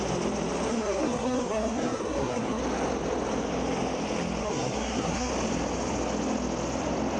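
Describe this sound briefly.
Zeppelin NT airship's propeller engines running steadily close by, a loud, even drone with a low hum.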